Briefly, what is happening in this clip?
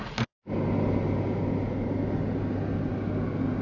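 A lobster boiling in a stainless steel pot of water on the hob: bubbling with scattered clicks over a steady low hum.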